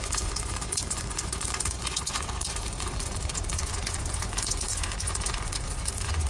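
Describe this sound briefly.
A thin stream of cold spring water from a fountain spout trickling and splashing onto ice, a light, irregular patter of drops over a low rumble.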